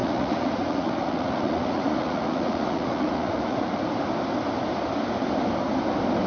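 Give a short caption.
Steady wash of ocean surf breaking along a beach, with wind.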